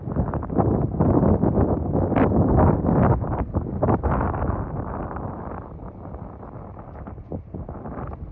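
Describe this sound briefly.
Fixed-wing firefighting air tanker flying over.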